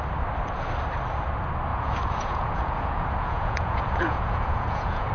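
Steady rumbling noise of wind and handling on a handheld microphone, with a few faint ticks.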